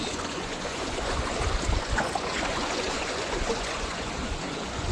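Small waves lapping and washing around rocks at the water's edge, a steady watery hiss.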